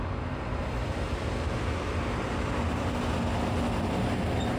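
Medium-duty dump truck driving closer, its engine and tyre noise growing steadily louder.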